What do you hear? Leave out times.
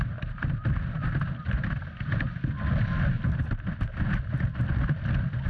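Windsurf board planing fast over choppy water, picked up by a camera on the board's nose: wind buffets the microphone and water rushes and sprays.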